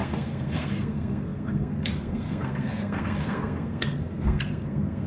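A paper napkin being folded and crumpled in the hands: scattered short crinkles and soft clicks over a steady low hum.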